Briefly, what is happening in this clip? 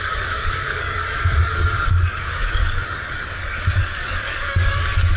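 Go-kart heard from onboard at racing speed: its motor gives a high whine that rises and falls in pitch as it accelerates and slows through the corners, with wind buffeting the microphone in uneven low rumbles.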